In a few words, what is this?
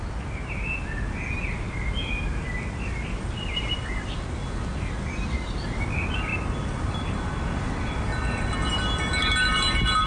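wind chime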